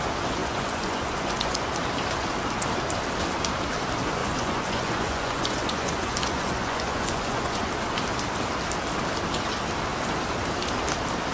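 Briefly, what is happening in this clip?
Steady rain falling: an even hiss with scattered sharp ticks of individual drops.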